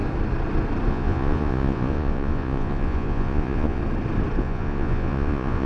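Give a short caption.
A Kawasaki Versys 650's parallel-twin engine running at a steady cruise, mixed with wind rushing over the camera's microphone and tyre noise on the road. The sound holds even, with no revving or gear changes.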